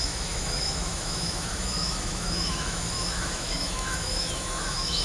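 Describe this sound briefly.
Open-air ambience.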